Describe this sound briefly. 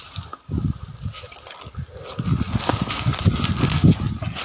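Close, irregular rustling and crackling of leaves, dry straw and plastic mulch being handled by gloved hands while weeding.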